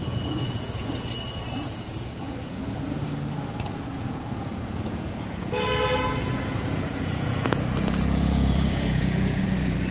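A vehicle horn honks once, briefly, about six seconds in, over steady street traffic noise. A low engine rumble grows louder near the end.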